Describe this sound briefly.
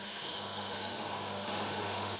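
Table saw running with a steady hum while a crosscut sled carries a small plywood piece through the blade.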